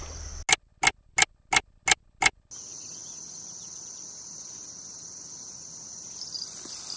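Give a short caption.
Crickets chirring steadily in the summer grass.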